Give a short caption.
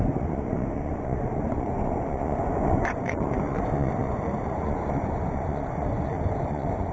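Steady wind rush on the camera microphone and tyre rumble from a BMX bike rolling over asphalt.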